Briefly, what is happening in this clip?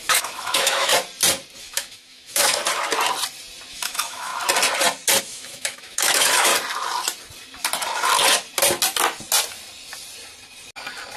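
A Tech Deck fingerboard being ridden on a wooden table and plastic ramps: repeated sharp clacks as the board and trucks pop and land, with short stretches of wheels rolling and scraping between them.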